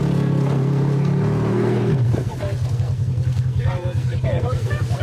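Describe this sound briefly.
Polaris RZR XP 1000's parallel-twin engine running under load as the crashed car is driven off on its broken rear-right suspension.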